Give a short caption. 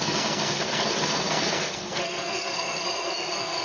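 Baker's Pacers horse-race payout machine's motor-driven mechanism running loudly as the game completes.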